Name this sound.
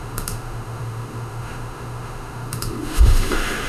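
computer keyboard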